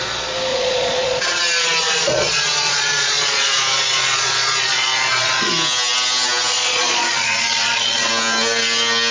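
A steady hum of several held tones begins about one and a half seconds in, and its pitch shifts a few times.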